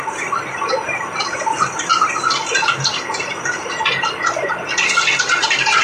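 Fishing net being paid out over a boat's gunwale: a steady stream of irregular small clicks and ticks as the mesh and its rigging run over the side, over a low steady hum.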